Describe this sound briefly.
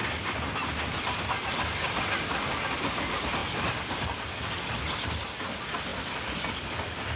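Baldwin 2-8-2 steam locomotive and its passenger train passing close.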